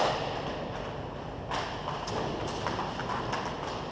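Hockey sticks and puck knocking on the rink: a sharp crack just after the start and another about a second and a half later, with scattered lighter taps in between.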